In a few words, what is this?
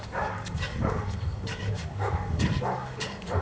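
dog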